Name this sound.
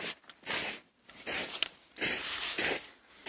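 snow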